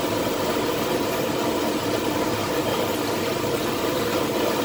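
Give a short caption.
Stainless steel double boiler on the stove cooking hot process soap: a steady rumbling hum, with a few short clusters of faint ticks.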